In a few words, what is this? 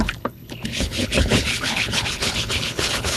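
scrub brush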